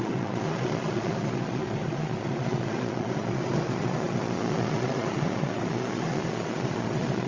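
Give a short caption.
Steady rush of air over a glider in flight, heard from inside the cockpit: a constant, loud noise that does not change.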